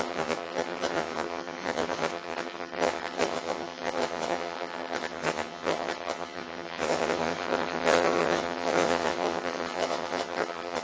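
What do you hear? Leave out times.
Fireworks display: a rapid, continuous barrage of bangs, pops and crackles.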